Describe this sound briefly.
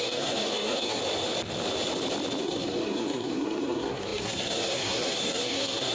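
Fighter jet's engines at full power, heard from inside the cockpit during a catapult launch off a carrier: a steady loud noise with a high whine.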